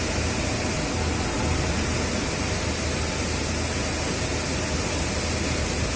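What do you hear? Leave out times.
Steady rush of a tall cascading waterfall.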